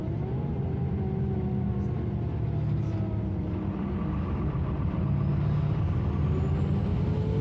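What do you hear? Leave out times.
Engine and drivetrain of a Karosa C955 Récréo intercity bus heard from inside the passenger cabin as the bus drives, its pitch rising and falling repeatedly as the bus speeds up and slows, over a steady low rumble.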